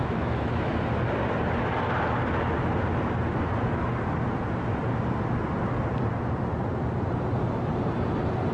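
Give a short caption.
Street traffic.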